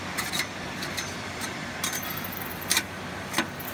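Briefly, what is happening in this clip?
Electric drum roaster for wheat bran running with a steady hum while roasted bran is unloaded, a metal scraper knocking and scraping irregularly against the stainless-steel discharge tray.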